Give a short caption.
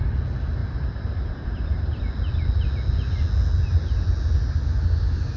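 Outdoor pond ambience.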